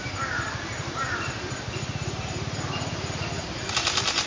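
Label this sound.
forest ambience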